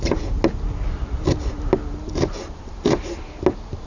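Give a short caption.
Chef's knife chopping garlic cloves on a plastic cutting board: a dozen or so sharp knocks at an uneven pace.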